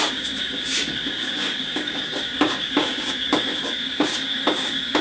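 Chalk writing on a chalkboard: a series of faint, short scratches and taps as the strokes are drawn, irregular in spacing.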